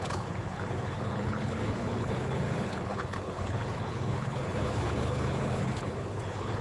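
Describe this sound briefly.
Semi-truck diesel engine and road noise heard inside the cab.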